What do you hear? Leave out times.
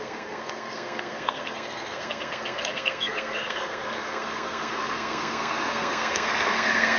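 A motor vehicle passing by.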